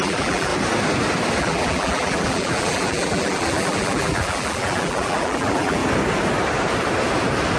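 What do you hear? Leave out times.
Ocean surf breaking and washing up over flat wet sand, a steady rushing wash, with low wind rumble on the microphone.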